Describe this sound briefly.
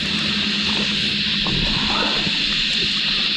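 Steady hiss of water around a small boat on a river, with a faint steady low hum and a few faint ticks.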